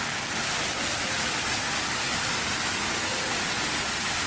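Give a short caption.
Ground-level plaza fountain: dozens of small water jets spray up from the paving and splash back down, a steady rushing hiss.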